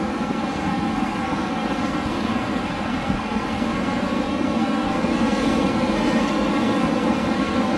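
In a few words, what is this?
wind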